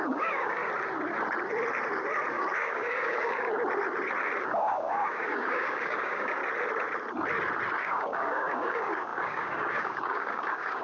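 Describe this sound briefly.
A steady clamour of many voices at once: a Pentecostal congregation shouting and praising together, with no single speaker standing out.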